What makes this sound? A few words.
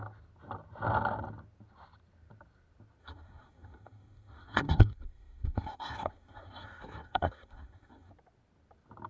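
paintball gun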